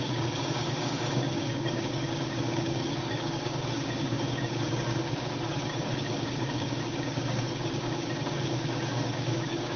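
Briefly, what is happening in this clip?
Bench drill press running steadily with a black bristle brush wheel spinning in its chuck, a cast-iron engine piston held against the brush to clean its surface.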